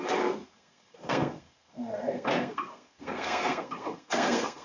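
White Romex electrical cable being pulled through drilled holes in wooden wall studs: several short scraping pulls about a second apart, with rustling handling noise between them.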